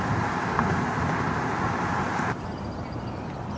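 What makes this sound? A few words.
car, birds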